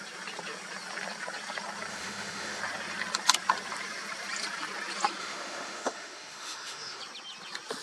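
Open-air bush ambience: a steady hiss with a few scattered sharp clicks or snaps and brief high bird chirps near the end.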